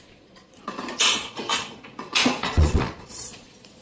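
Stainless steel pots, pans and lids clinking and rattling in a pull-out kitchen drawer, then the drawer pushed shut with a dull thump near three seconds in.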